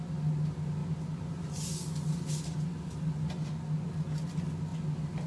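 Granulated sugar poured from a carton into a glass beaker: two short hisses of pouring grains about one and a half seconds in, with a few light clicks, over a steady low hum.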